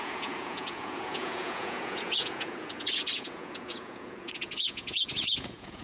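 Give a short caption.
Eurasian tree sparrows chirping in several long spells of rapid, high chatter.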